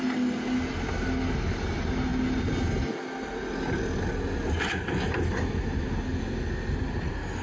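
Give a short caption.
Excavator loading a dump truck.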